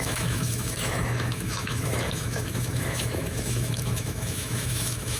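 African crested porcupine gnawing on a wooden log with its front teeth, a faint, irregular run of scraping and crunching clicks.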